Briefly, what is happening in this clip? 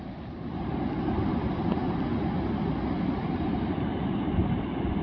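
Ocean surf breaking on a sandy beach.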